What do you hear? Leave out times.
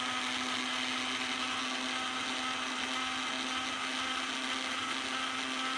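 Personal single-serve blender running steadily at high speed, blending coffee into a froth.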